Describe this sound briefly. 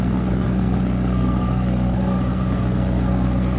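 Heavy diesel road-paving machinery running steadily with a deep engine hum, and a backup alarm beeping repeatedly over it.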